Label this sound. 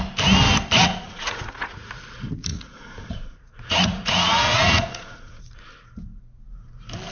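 drill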